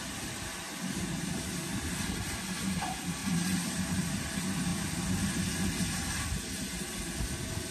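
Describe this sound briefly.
Steam locomotive letting off steam: a steady hiss over a low rumble.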